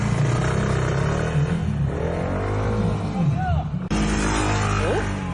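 A 150cc single-cylinder water-cooled scooter engine revving as the scooter pulls away, its pitch rising twice, under a loud rush of noise.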